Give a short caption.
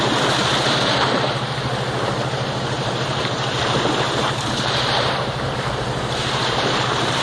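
Small waves washing onto a sandy shore, with wind on the microphone, while a German Shepherd digs in the wet sand.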